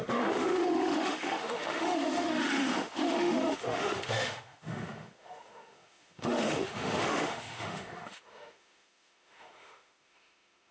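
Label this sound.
tiger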